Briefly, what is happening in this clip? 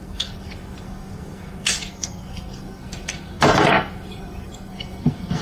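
Sharp clicks and snaps of small plastic clips being broken off a copper coil with diagonal cutters.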